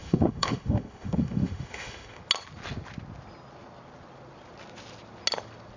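Softball bat striking the ball in batting practice: three sharp cracks a couple of seconds apart, with dull thumps in the first second or two.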